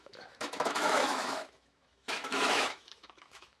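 A metal hoe blade scraping across the wet dirt floor of a corral, twice: the first scrape is about a second long and the second is shorter.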